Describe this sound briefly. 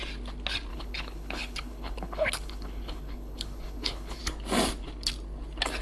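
Close-miked eating of stir-fried wide noodles.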